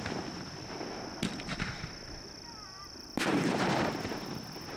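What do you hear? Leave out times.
Big Fireworks Mad Jester 500-gram 12-shot cake firing shot after shot.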